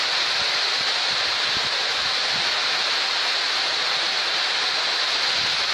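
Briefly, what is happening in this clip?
Heavy rain pouring steadily onto trees and grass, a dense even hiss with no let-up.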